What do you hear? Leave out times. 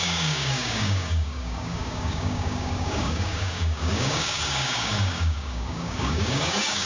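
Mazda RX-7 FD's twin-turbo 13B-REW rotary engine being revved repeatedly.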